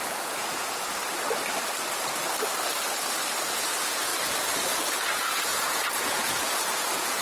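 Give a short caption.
Shallow river rapids rushing and splashing around a kayak as it runs through them.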